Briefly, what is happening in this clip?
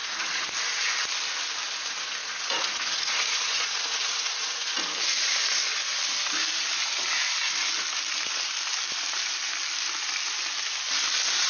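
Lamb chops frying in hot fat in a pan, a steady sizzle with a few short clicks.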